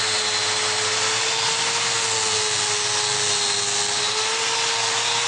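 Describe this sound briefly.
Electric angle grinder running steadily with a 200-grit dry resin diamond polishing pad on marble, its motor whine wavering slightly in pitch over a rushing grinding noise.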